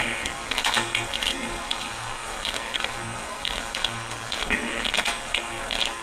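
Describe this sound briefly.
Typing on a computer keyboard: irregular keystroke clicks in quick runs, over a steady background hiss.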